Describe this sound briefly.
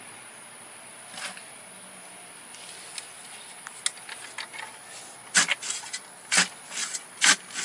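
Manual post hole digger working soil: a quiet stretch.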